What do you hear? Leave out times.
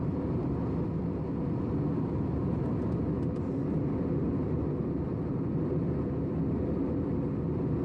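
Steady cabin noise of an airliner in cruise: a low, even rumble of engines and airflow, with a faint steady tone above it.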